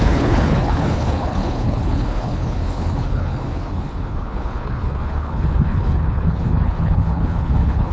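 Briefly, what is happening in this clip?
Heavy diesel trucks and cars driving past, with a steady low engine rumble.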